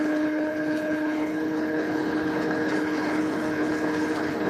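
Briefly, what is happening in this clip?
Japa 365 Pro firewood processor running with a steady mechanical hum.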